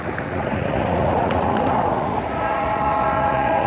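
A car passes over the crossing, and then an approaching train's horn sounds from about two and a half seconds in, a steady chord of several notes held to the end.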